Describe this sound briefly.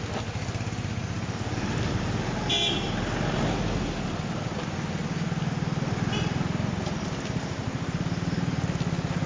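Vehicle engine running steadily nearby.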